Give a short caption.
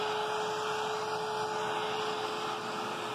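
Hoover WidePath bagless upright vacuum cleaner running on carpet: a steady rush of air with a constant motor whine.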